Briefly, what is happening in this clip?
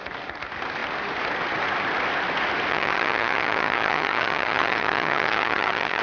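Audience applauding in a lecture hall.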